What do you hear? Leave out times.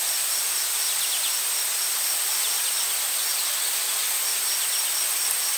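Insects trilling.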